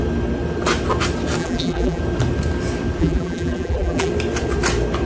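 Knife cutting through a hand-held eggplant: a scatter of short, sharp cuts, with the pieces dropping into a bowl of salted water.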